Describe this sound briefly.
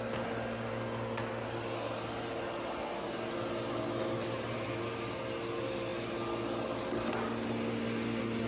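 Upright vacuum cleaner running steadily on carpet, a constant motor hum with a high whine.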